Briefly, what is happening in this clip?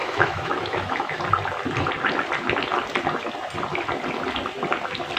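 Fish and drumstick curry simmering in the pan, its gravy bubbling faintly with many small irregular pops, while gravy is spooned over the freshly added fish.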